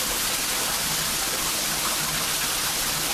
This is the sound of the cascade inside the Costa Rica Glasshouse rainforest at the Cleveland Botanical Garden. Recorded on the Sony PCM-D50.
Ohio, United States, 31 January 2022